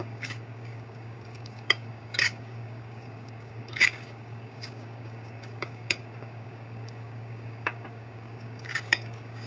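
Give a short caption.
Metal spoon stirring thick flour-and-water batter in a ceramic bowl, clinking and scraping against the bowl many times at irregular moments, over a steady low hum.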